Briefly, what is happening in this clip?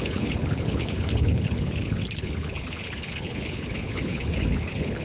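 Heavy rain pouring steadily.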